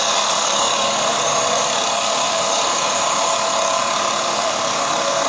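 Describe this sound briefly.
Electric abrasive chop saw running with a steady whine.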